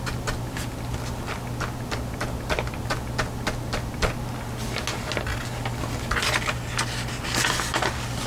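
Dry, rough paintbrush dabbing paint onto a paper book page in soft taps, about three a second. Near the end there are a few louder scratchy strokes of brush and paper.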